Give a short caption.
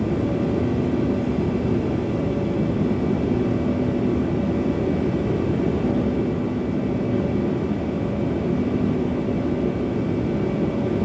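Steady engine and rushing-air drone of a small passenger plane in flight, heard inside the cabin, with a few faint held tones over it.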